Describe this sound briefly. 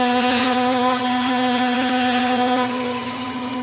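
CNC router spindle with a 12 mm insert mill running at 15,000 rpm, a steady whine.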